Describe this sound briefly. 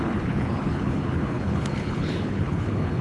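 Steady road traffic: a motor vehicle's engine humming under tyre and road noise, with a few brief high chirps over it.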